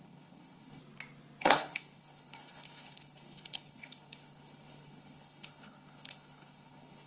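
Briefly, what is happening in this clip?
Hands handling a plug charger and a small plastic-bagged part from a phone box, with faint scattered clicks and rustles over a steady low hum.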